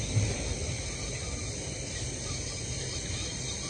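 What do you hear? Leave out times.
Night-time chorus of crickets and other insects, a steady high-pitched trilling.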